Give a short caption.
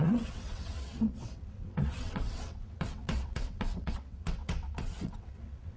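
Chalk drawing on a blackboard: two longer scraping strokes.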